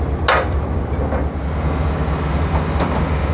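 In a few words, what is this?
crane engine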